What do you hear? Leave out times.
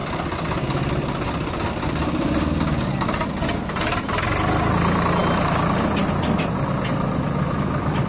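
Diesel engines running, the Swaraj 744 XT tractor's engine among them.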